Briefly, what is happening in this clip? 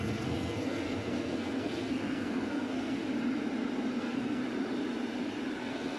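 A red Rhaetian Railway electric locomotive with passenger coaches passing close by at speed.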